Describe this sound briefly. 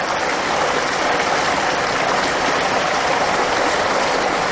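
Running water, a steady, even rush with no breaks.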